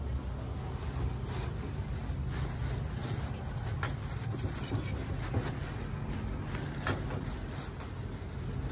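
Steady street traffic noise, mostly motorbike engines, with a few light clinks of a ladle against the metal soup pot and ceramic bowls.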